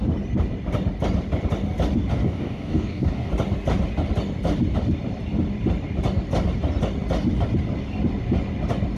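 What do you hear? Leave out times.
Queensland Rail New Generation Rollingstock electric multiple-unit train passing at speed, its wheels clicking rapidly over the rail joints above a steady rumble.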